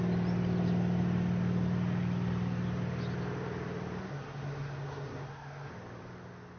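Kamov Ka-26 helicopter with its two nine-cylinder radial piston engines running in a steady, even drone. The sound fades away over the last few seconds.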